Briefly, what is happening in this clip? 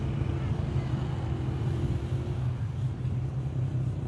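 Road traffic.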